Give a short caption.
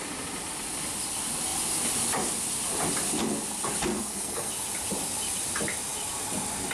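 Class 313 electric multiple unit standing at the platform.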